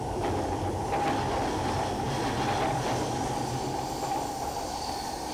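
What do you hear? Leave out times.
Running noise of an electric commuter train heard from inside the carriage: a steady rumble and hum of wheels on rails, with occasional clacks as the wheels cross rail joints.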